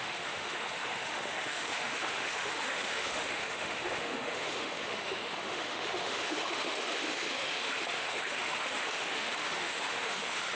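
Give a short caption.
Steady rush of a flowing river with splashing and swishing of legs wading waist-deep through it.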